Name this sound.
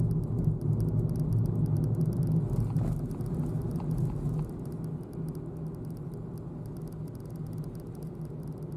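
car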